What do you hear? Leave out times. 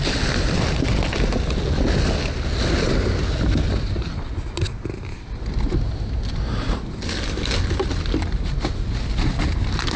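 Low rumble of wind on the microphone, with scattered rustles and knocks of trash being handled in a dumpster.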